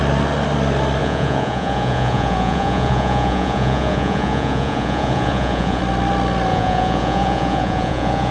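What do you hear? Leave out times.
Kubota M9540 tractor's four-cylinder diesel engine running steadily under load, with a high whine that wavers slightly in pitch.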